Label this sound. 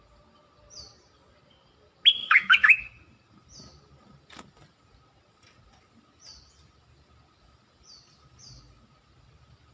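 bulbul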